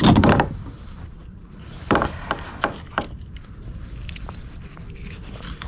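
Handling noises: a loud rustling thump, then about two seconds in a run of four sharp knocks, as a jundiá catfish that swallowed the hook is being unhooked.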